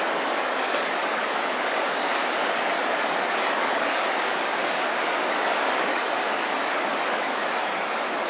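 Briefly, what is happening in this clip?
Ocean surf as a steady, continuous wash.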